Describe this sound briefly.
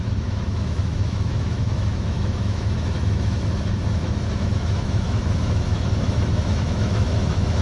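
Claas Senator combine harvester running while cutting wheat.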